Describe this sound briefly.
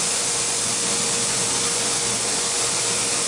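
Small benchtop belt grinder with a narrow sanding belt running steadily: a constant hum under the hiss of the belt.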